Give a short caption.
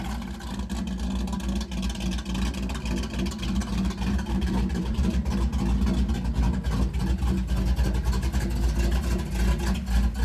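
Engine of a 1970s Dodge pickup truck running at idle, a steady low exhaust rumble from its side-exit exhaust.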